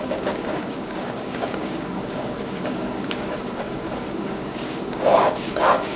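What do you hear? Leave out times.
Pen scratching across lined notebook paper as words are written. The strokes are faint.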